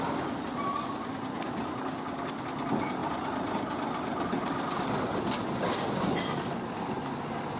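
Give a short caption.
Heavy loaded lorries' diesel engines running and tyres rolling as the trucks creep past close by.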